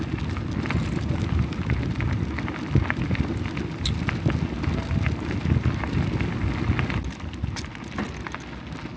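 Bicycle tyres rolling over a gravel path with a crunching crackle of small stones, under a gusting rumble of wind on the microphone from riding; the rumble eases a little near the end.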